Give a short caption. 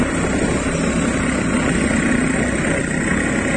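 Motorcycle engine of a bentor (motorcycle-pushed passenger rickshaw) running steadily while riding, mixed with steady road noise.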